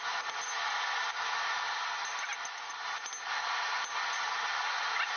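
Steady rushing noise with a few sharp hammer strikes on hot steel at the anvil, from hand-forging mild steel with a ball-pein hammer.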